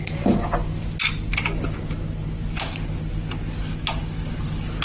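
Light, sharp metallic clicks and taps of a combination spanner on the nut of a steel screw as it is turned and wound down into a wooden block, about half a dozen scattered irregularly, the loudest about a second in.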